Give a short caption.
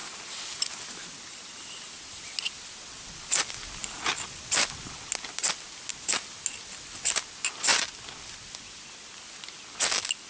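Ferrocerium rod struck with a metal scraper: about fifteen quick, sharp scrapes in two runs, the last one longer, throwing sparks onto a water-soaked fire plug that is slow to catch.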